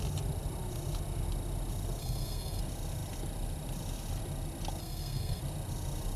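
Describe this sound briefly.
A car driving slowly, heard from inside the cabin: a steady low engine and road rumble.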